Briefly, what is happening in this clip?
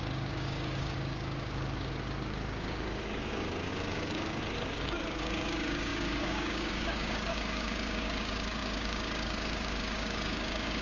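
Mobile service truck's engine running steadily, its pitch shifting a few times.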